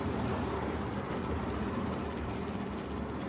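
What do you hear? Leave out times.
Horse tramcar running along its street rails: a steady rattle and rumble of the car's wheels and body.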